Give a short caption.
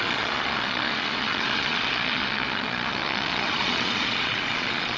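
Boeing 727 Super 27's three rear-mounted jet engines running at taxi power: a steady high whine over a low hum, swelling and easing slightly as the jet taxis.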